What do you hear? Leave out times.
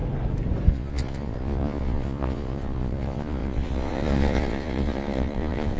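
Trek Remedy mountain bike rolling fast over a dirt trail and bare sandstone: a steady rush of wind on the action camera's microphone and tyre noise, with a few sharp knocks from the bike over bumps.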